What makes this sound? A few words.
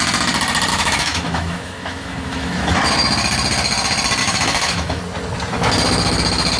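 hydraulic breaker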